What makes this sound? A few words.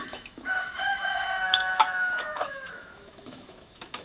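rooster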